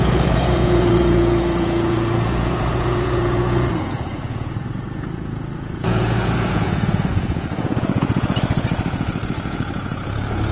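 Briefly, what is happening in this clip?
Kubota M6040 tractor's diesel engine running under load.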